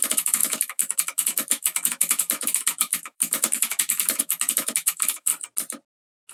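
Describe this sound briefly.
Dense, rapid crackling clicks, like very fast typing, that cut off abruptly into short silences several times.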